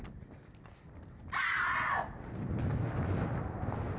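Running footsteps and clothing rustle from a person moving fast on a paved street, with a short loud cry about one and a half seconds in. A low rumble follows in the second half.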